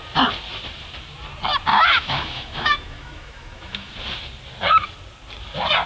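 Young long-tailed macaque screaming in about six short, high-pitched calls at irregular intervals, a distress call while a bigger monkey pins it down.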